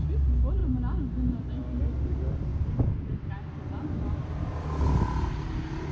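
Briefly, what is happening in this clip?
Ride noise from inside an open-sided shuttle cart moving along a town street: the cart running, with the steady low noise of wind and road and passing traffic.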